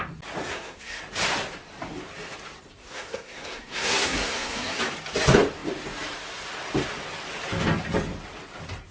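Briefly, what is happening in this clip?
Flat-pack cot bed parts being handled: wooden panels and a cardboard box knocking and scraping against each other, with stretches of rustling.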